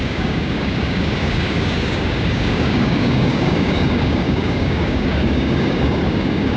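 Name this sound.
freight train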